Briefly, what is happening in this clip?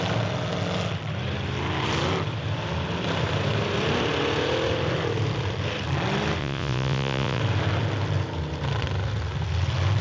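Several demolition derby cars' engines running and revving together, pitch rising and falling as they accelerate, with a few sharp crunches of cars hitting one another.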